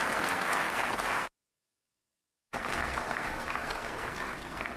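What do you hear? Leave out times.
Audience applauding.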